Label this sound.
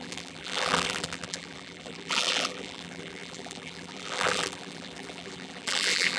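water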